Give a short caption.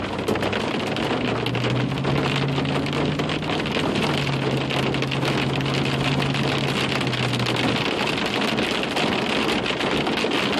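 Heavy thunderstorm rain hitting the car's roof and windshield, a dense patter of drops heard from inside the cabin.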